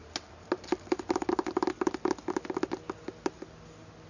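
A plastic-wrapped sketchbook being handled: a run of rapid, irregular clicks and crackles that starts just under a second in and stops about half a second before the end.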